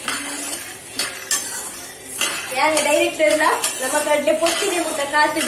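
Dry peanuts being dry-roasted in a metal kadai, stirred with a steel spoon. The spoon scrapes and clinks against the pan in repeated strokes while the loose nuts rattle.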